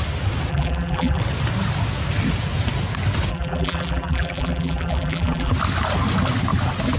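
Water splashing and sloshing as several monkeys swim and paddle through a pool, with frequent short, sharper splashes.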